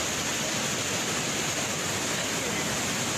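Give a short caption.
Steady rushing of a muddy river in flood after heavy rain, its churning water making an even, unbroken noise. The flow is still rising.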